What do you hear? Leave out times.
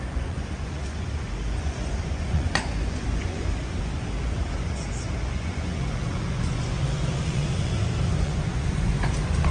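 Steady city road traffic.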